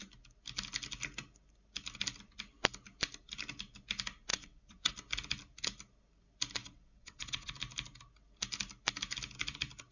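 Typing on a computer keyboard: quick bursts of key clicks with short pauses between them.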